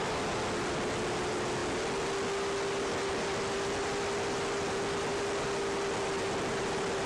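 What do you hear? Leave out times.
FPV quadcopter's four Racerstar BR2507S brushless motors spinning HQ 7x4x3 three-blade props, heard close on the onboard camera.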